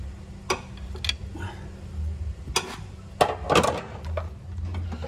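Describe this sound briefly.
Scattered metallic clicks and clinks of a 12 mm box wrench and a pry bar on the engine as the air-conditioning compressor drive belt is tensioned and its bolt tightened.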